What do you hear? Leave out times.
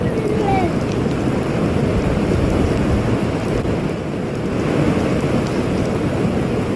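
Heavy rain falling steadily in a downpour on pavement, grass and street, a dense even hiss throughout.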